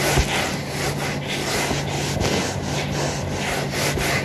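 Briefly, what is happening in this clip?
Hand-scrubbing a sofa's surface.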